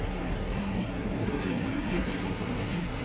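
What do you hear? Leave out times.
Steady rumble of a moving tram heard from inside the car: wheels on the rails and running gear, with a few faint ticks.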